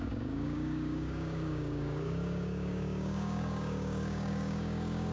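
Can-Am Outlander 800 ATV's V-twin engine revving up as it drives into a mud hole, dipping briefly about two seconds in, then holding steady at higher revs.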